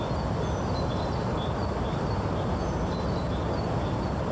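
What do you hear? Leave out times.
Steady rushing of a high, fast-flowing river.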